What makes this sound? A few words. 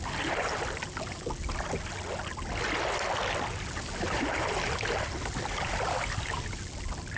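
water lapping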